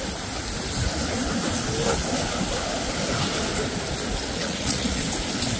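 Ocean surf washing in a steady rush, with a deep rumble underneath.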